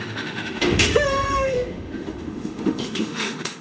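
A coin scraping the silver coating off a paper scratch-off lottery ticket: a continuous rough rasping scratch, loudest about a second in.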